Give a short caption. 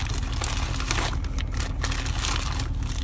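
Plastic soft-bait packages crinkling and rustling as they are handled and sorted through, over a steady low hum.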